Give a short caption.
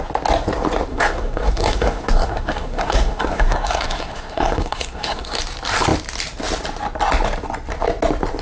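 Foil-wrapped trading-card packs crinkling and cardboard boxes being handled, with many small sharp clicks and taps.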